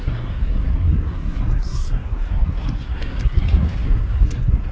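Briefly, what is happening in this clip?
Wind buffeting the microphone in a steady low rumble.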